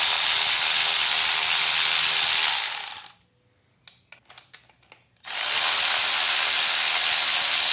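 Cordless electric ratchet running under load as it backs out bolts. It runs steadily for about three and a half seconds, stops for about two seconds with a few small clicks, then runs again to the end.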